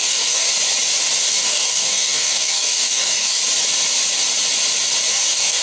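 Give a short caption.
Steady hiss of water spraying out of the Schrader air valve of an Amtrol WX-250 well pressure tank. Water coming out of the air valve is the sign that the tank's bladder has failed.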